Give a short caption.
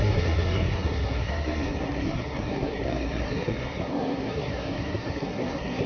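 Amtrak GE P42DC diesel-electric locomotive leading a passenger train past at speed.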